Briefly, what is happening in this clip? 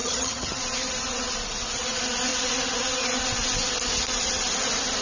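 A swarm of Africanized honeybees buzzing steadily as they forage for pollen on licuri palm flowers, a low, even hum.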